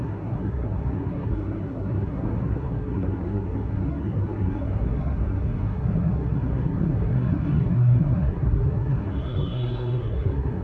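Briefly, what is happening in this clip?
Steady droning hum with a low rumble beneath it.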